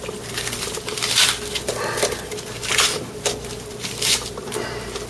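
Hands breaking up food over a crock pot filled with rice and water. There are scattered soft crunches and small splashes as pieces drop into the liquid, over a faint steady hum.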